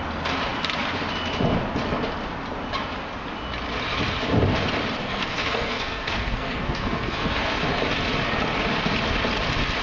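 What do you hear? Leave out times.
Excavator demolishing a brick building: rubble and broken timber crashing and crackling.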